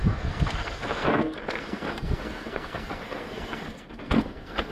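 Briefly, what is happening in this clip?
Mountain bike rolling over rough rock trail: steady tyre and wind noise with frequent clattering rattles and knocks from the bike.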